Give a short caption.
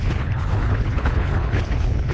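Strong wind buffeting the camera's microphone on a windsurfer sailing at speed: a heavy, unbroken rumble, with water rushing and splashing against the board over it.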